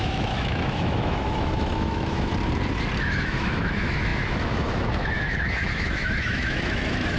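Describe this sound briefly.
Rental go-kart engine running hard, heard from on board the kart.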